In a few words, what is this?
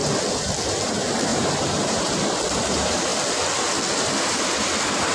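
ambient noise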